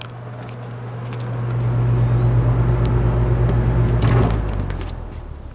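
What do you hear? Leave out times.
Galaxy box fan running.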